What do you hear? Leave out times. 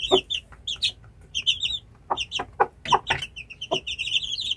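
Young Índio combatente game-fowl chicks peeping almost constantly in a rapid, high-pitched chorus.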